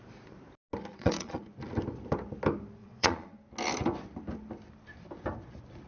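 Socket ratchet with an extension clicking in irregular short runs as the 10 mm nuts on a gas tank's fuel pump flange are loosened.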